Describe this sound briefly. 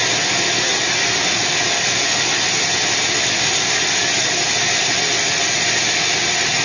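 HATTA band sawmill running, its band blade sawing through an old teak log.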